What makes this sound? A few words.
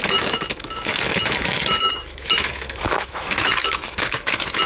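cereal bag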